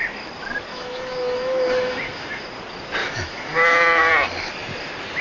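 Sheep bleating: a faint, drawn-out call about a second in, then a louder, quavering bleat about four seconds in.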